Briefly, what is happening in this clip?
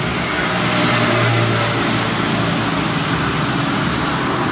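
A motor vehicle engine running.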